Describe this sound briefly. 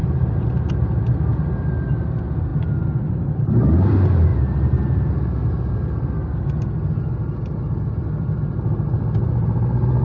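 Air-cooled flat-four engine of a VW Beetle heard from inside the cabin while driving, with tyre noise on the wet road.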